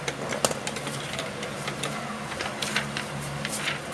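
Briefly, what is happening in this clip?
Sheets of printed photo paper being slid, shuffled and tapped on a desk: scattered light taps and paper rustles, about a dozen, over a faint steady low hum.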